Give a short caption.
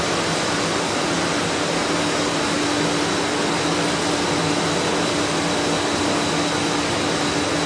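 Busellato Easy Jet CNC panel machining centre's equipment running steadily: a constant loud rush of air with a low hum and a thin high whine.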